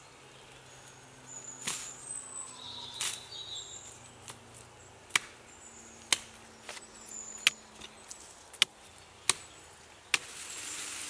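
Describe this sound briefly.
A blade chopping into thin branches: about a dozen sharp, irregular strikes.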